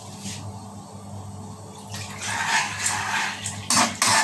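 Water poured from an electric kettle into a pan of coconut milk, a splashing hiss that starts about two seconds in. There are two sharp knocks near the end.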